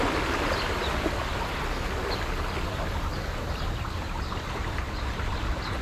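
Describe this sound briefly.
Small tour boat under way on a river: steady rushing water and a low, continuous hum.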